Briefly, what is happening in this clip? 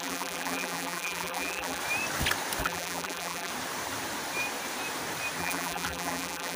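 Javan grey-throated white-eye (opior Jawa) giving short series of faint, high chirps, several quick notes at a time, over a steady background hiss.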